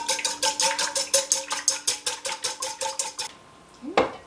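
Metal wire whisk beating eggs in an enamelware mixing bowl: a fast, even run of clinking strokes, about seven a second, that stops about three and a half seconds in. Two sharp knocks follow near the end.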